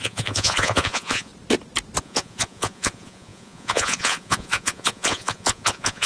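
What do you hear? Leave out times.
Slime squished, stretched and poked by hand, making sticky crackling and popping sounds.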